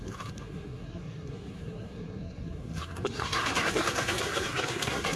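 A hand swishing and splashing through a basin of muddy, foamy water while washing plastic toys. The splashing starts about two and a half seconds in and stops near the end.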